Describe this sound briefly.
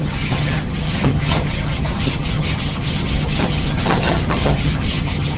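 Handwriting on a writing surface: a run of short scratchy strokes in quick succession.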